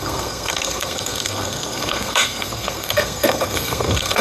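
Kitchen knife paring and cutting a carrot over a wooden cutting board: irregular sharp clicks and taps, the loudest about halfway through, with a few quicker ones near the end.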